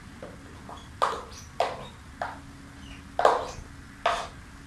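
A spatula knocking and scraping against a plastic cup and bowl as shaving foam is scooped out. There are about five short knocks, roughly a second apart.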